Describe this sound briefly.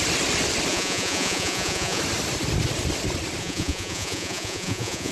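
Heavy hurricane rain and wind.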